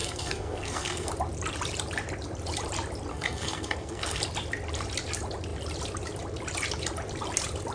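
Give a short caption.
Bath water splashing and trickling as hands scoop it over and rub a poodle's wet coat, with many small irregular splashes over a steady low hum.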